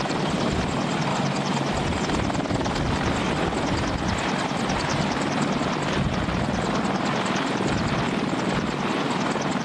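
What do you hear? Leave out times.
AH-64 Apache attack helicopter running on the ground: its twin turboshaft engines and four-bladed main rotor make a steady, loud noise with a rapid, even blade chop.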